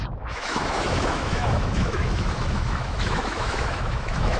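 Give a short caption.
Swift, shallow river water rushing and splashing around legs wading through it barefoot, with wind buffeting the microphone.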